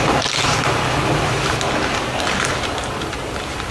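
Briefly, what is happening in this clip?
Paper pages of a spiral-bound notebook being handled and turned: several short rustles.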